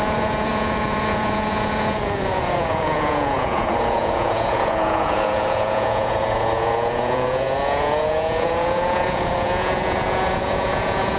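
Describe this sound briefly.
Racing kart engine under hard acceleration.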